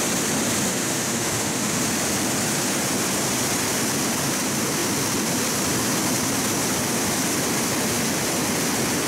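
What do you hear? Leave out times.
Fast whitewater in a mountain creek, rushing loudly and steadily as it pours out of a concrete tunnel outlet and over rocks.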